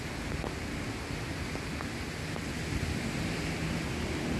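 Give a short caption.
Strong storm wind blowing through the crowns of large trees, a steady rush of rustling leaves with scattered sharp ticks.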